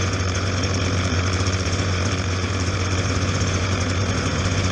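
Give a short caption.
An engine running steadily at a constant speed, a loud, unchanging drone with a strong low hum.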